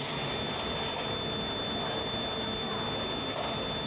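Steady loud rushing noise of a commercial dish room, with a thin high whine over it, and a few faint clinks as dishes are washed by hand at a stainless-steel sink.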